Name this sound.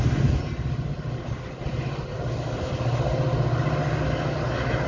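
train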